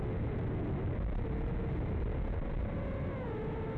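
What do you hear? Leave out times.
The 2206 2522 kV brushless motors of a 5-inch FPV racing quadcopter whining in flight under heavy static hiss.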